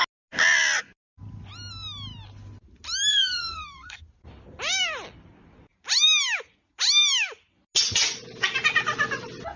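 Kitten meowing: a run of about five high-pitched meows, each rising and falling in pitch. From about seven and a half seconds in comes a long wavering cry broken into quick pulses, a "wawawa".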